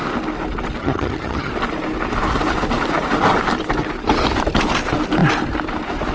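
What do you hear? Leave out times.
Mountain bike riding down a rocky trail.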